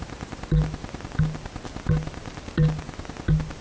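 Light taps on the body of an Earthworks SR117 handheld condenser microphone, heard through the microphone itself as handling noise: six dull thumps, evenly spaced about two-thirds of a second apart, each with a brief low ring. The handling noise is modest, which the tester judges acceptable.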